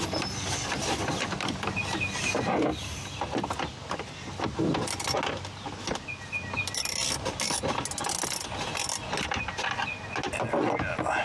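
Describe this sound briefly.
Plastic dash trim of a 2016 Ford F-150 clicking, creaking and rattling as the stuck top panel of the center dash is pried and pulled against its retaining clips. Irregular sharp snaps come throughout, over a steady low hum.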